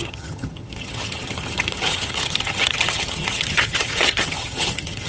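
White tissue-paper wrapping crinkling and rustling as it is handled and unfolded, with a few sharper crinkles about three and a half seconds in.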